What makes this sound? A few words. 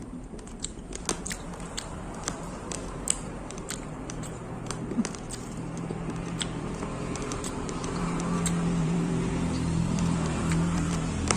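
chewing rice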